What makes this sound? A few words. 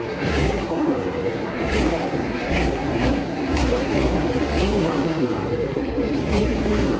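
race car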